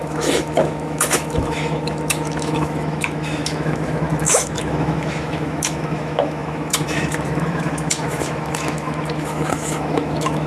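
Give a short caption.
Close-miked chewing, lip smacks and wet mouth clicks of a person eating boiled chicken and vegetables by hand, scattered irregularly. A steady low hum runs underneath.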